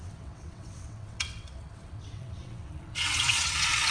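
A piece of raw chicken laid into hot oil in a nonstick frying pan starts sizzling and crackling suddenly about three seconds in, after a quiet stretch with one small click. The chicken is being pan-fried briefly to brown it.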